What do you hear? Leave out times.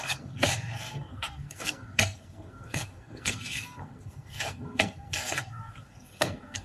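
Wire whisk stirring dry flour, sugar and yeast in a plastic bowl.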